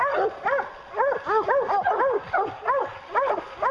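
Several bear hounds barking steadily at the foot of a tree, a quick overlapping run of barks about three or four a second. It is their tree bark, the sign that the black bear is treed.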